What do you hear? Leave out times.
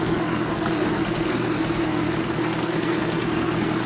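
Tractor engine running at a steady speed while driving, a constant drone that neither revs up nor slows.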